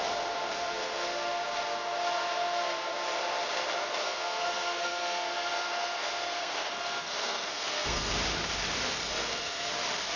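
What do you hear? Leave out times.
Prestige Deluxe aluminium pressure cooker hissing steadily as steam escapes under its weight, with faint whistling tones in the first part.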